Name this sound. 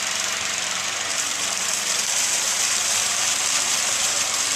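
lawn mower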